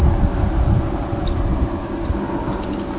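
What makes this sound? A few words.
wire stripper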